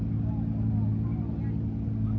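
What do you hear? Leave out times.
Nissan GT-R and Lamborghini Huracán EVO V10 engines running steadily at the drag-strip start line.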